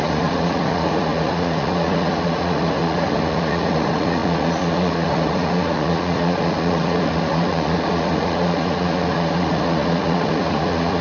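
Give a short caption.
Steady mechanical hum: a constant low tone over an even hiss.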